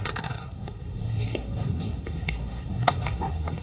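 Scattered light clicks, taps and scrapes of a spoon and melamine plates during a meal, over a low steady hum.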